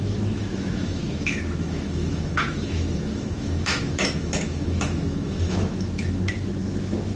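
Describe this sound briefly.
Two hen's eggs tapped and cracked open on the rim of a glass bowl.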